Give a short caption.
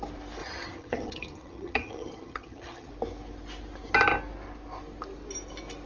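Wooden spatula stirring broth with meat and carrots in a kazan: liquid sloshing and dripping, with scattered knocks of the spatula against the pot.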